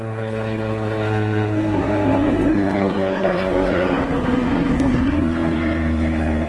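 An engine passing by: a droning hum whose pitch falls slowly as it goes, growing louder to a peak about two and a half seconds in, then fading.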